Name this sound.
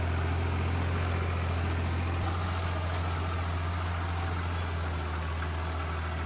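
diesel engine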